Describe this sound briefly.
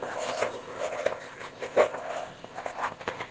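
Rolled paper and a stiff brown sheet being handled and unrolled on a wooden board.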